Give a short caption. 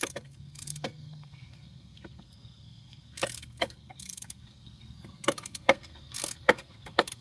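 Ratchet wrench clicking in single clicks and short runs, sharp and irregularly spaced, as the bolts on a 2006 Mustang V6's thermostat housing are tightened. A low steady hum sits beneath.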